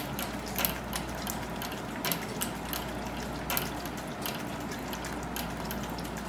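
A Shih Tzu drinking from a hamster-style gravity water feeder: irregular wet clicks and drips as it licks at the feeder's nozzle, roughly one a second, with the loudest near the end.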